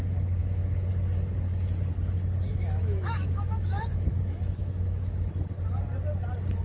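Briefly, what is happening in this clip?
A small engine running steadily with a low, even drone, with faint voices now and then.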